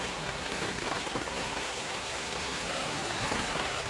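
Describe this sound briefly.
Strings of firecrackers going off together in a continuous dense crackle of rapid pops, with no break.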